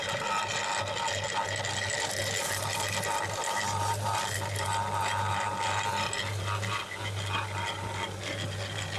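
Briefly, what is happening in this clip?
Meat grinder running steadily with a constant hum while it grinds wafer cookies and pushes out strands.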